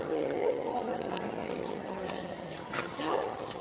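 Beagles yelping and barking in excited play, with short rising calls about half a second in and again near the end, and a few sharp clicks between.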